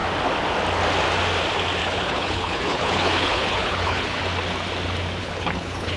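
Sea waves washing onto a rocky, pebbly shore: a steady rush of surf that swells for a few seconds and then eases back.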